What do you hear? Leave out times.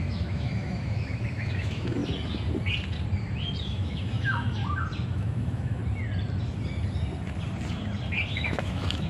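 Small birds chirping in short, scattered calls over a steady low background rumble, with a few faint clicks.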